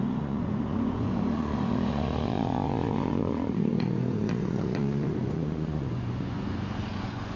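A motorcycle engine passes close by on the road alongside. It builds to its loudest about two and a half seconds in and fades away after four, over a steady low rumble of city traffic.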